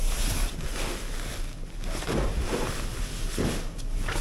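Cloth rustling and a few soft thumps as futon bedding and pillows are handled and set down on a tatami floor, over a steady low hum.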